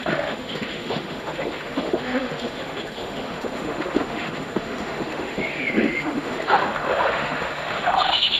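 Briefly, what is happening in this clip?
Animal calls during a lion's attack on a hippo calf, over the noise of the scuffle.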